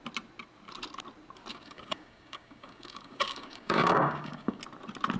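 Screwdriver clicking and scraping on the brass terminal screws of a standard wall outlet as the screws are undone and the white neutral wires worked off: a string of small light clicks, with one loud knock about four seconds in.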